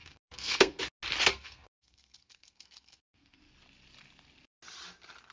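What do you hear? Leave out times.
Bags of Doritos chips and a block of instant ramen being crushed by hand.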